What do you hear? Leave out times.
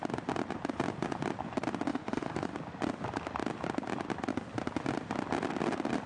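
Aerial fireworks shells bursting in a dense, unbroken barrage of bangs, many overlapping with no pause.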